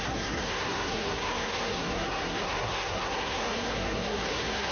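Turbocharged Ford Mustang engines revving hard on the start line, the pitch swinging up and down repeatedly over a loud, continuous roar.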